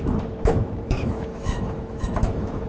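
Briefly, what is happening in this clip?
Metal fork tapping and scraping against a nonstick skillet while turning patties in gravy.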